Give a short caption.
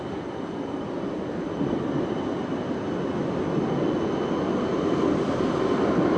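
Electric tram running on street-laid rails and passing close by.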